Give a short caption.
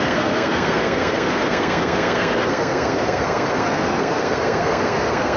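A rocky creek rushing and splashing over boulders and a small waterfall: a steady, full rush of running water.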